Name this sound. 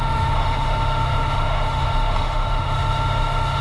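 motorcycle engine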